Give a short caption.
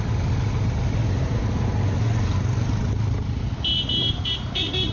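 Motorcycle engine and wind rumbling steadily while riding, heard from a helmet-mounted camera.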